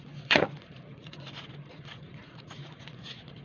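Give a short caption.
Knife cutting and scraping the skin off cassava roots: scattered scrapes and clicks.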